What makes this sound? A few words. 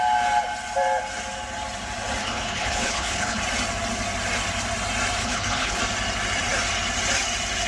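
train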